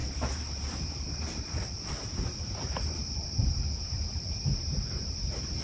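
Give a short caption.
Crickets trilling steadily, one unbroken high note, with a low hum under it and a few faint knocks and steps.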